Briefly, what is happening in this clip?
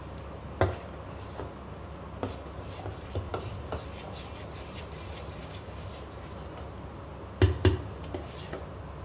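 A metal spoon stirring thick mango purée in a stainless steel bowl: irregular clinks and scrapes of spoon on steel.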